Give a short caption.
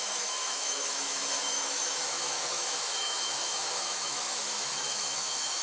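MT200 radio-controlled helicopter in flight: the steady high whine of its electric motor and gears over the whir of the rotor blades, shifting slightly in pitch as the throttle changes.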